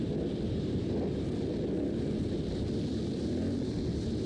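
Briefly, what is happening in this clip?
Yamaha Ténéré 700's parallel-twin engine running continuously while riding off-road, its note rising and falling with the throttle, with a few scattered knocks from the bike over the rough track.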